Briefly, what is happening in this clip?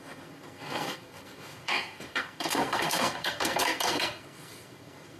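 Kitchen knife clinking and scraping against a hard surface.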